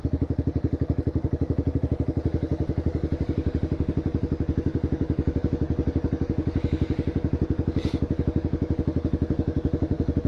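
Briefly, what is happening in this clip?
Motorcycle engine idling steadily.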